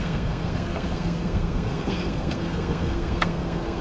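Wind buffeting the microphone and lake water against a kayak hull, with a faint steady low hum underneath. There are a few light clicks and a brief high chirp about halfway through.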